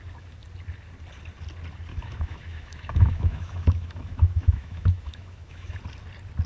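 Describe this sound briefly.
Water slapping and splashing against a kayak's hull as it moves through choppy water, with wind rumbling on the deck-mounted microphone.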